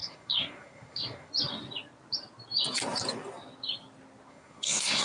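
A small bird chirping over and over, short high notes every third to half second. Near the end comes a louder rustle of paper pages as the book is handled.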